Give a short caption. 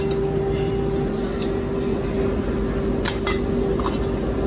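Steady hum of factory machinery, with a few short, sharp clinks of cast aluminium ceiling fan housings knocking together as they are handled and stacked.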